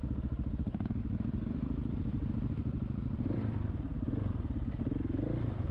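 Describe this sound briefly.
A 690 enduro motorcycle's engine running under way, its pitch rising and falling again and again with the throttle.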